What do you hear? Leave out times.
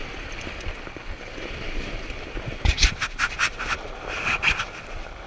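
Fat-tyre bike rolling over packed snow: steady tyre and wind noise on the bike-mounted camera's microphone.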